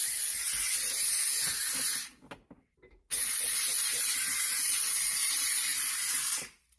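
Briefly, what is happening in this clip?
McCulloch 1385 steam cleaner's wand hissing steadily as it jets steam.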